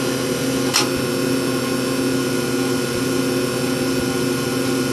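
Steady electrical mains hum from the powered-up bench gear, with one sharp click about a second in.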